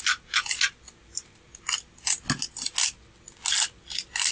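Cyclone Boys 3x3 speed cube being turned quickly during a solve: about ten sharp plastic clacks and scrapes of the layers turning, in quick irregular groups.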